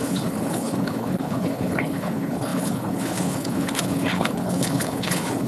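A cat chewing and crunching a whole raw day-old chick, with irregular crisp bites over a steady low hum.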